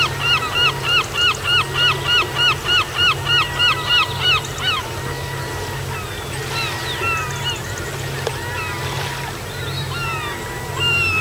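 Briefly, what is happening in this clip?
Wild birds calling across open water: scattered short calls.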